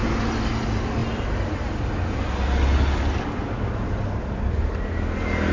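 Steady low rumble of vehicle noise, with a single sharp click near the end.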